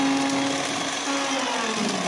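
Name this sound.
blender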